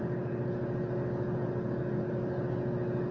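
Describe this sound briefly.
A steady machine hum with a constant pitch, unchanging throughout.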